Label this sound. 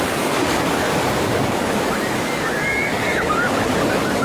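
ocean surf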